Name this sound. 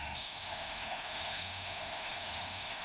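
disc sander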